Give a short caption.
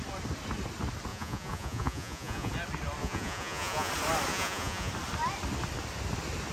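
Wind buffeting the microphone over the steady wash of surf breaking on the jetty and pier below, with faint voices of people talking.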